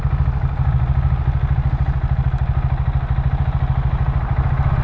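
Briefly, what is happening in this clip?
2014 KTM Duke 690's single-cylinder engine running steadily while the bike is ridden.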